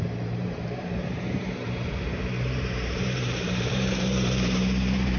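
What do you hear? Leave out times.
A minibus drives past close by.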